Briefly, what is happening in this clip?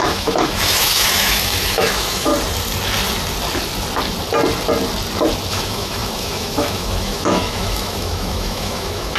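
Chicken and carrot strips sizzling in a stainless steel pan.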